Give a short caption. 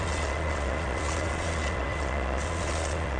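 Fire engine's engine running steadily, a low unbroken drone, with voices from a crowd of onlookers.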